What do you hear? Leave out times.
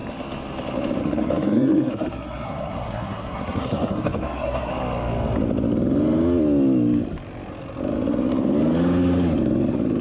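Dirt bike engine being ridden on soft beach sand, its revs rising and falling repeatedly as the throttle is opened and eased off.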